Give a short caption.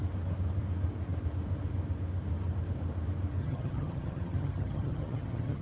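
Steady low drone of an Amtrak Superliner passenger train idling at the platform, its engines and on-board equipment running without change.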